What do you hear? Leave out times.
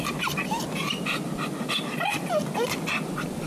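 A dog sniffing and panting in quick short breaths.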